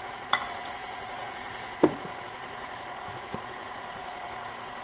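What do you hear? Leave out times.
KitchenAid Artisan stand mixer running steadily, its beater turning thick cake batter in a stainless steel bowl, with a steady motor hum and whine. Scattered sharp clicks and knocks over it.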